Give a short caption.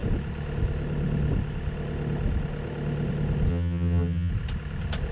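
Volvo ECR88 midi excavator's diesel engine idling, with a few light knocks.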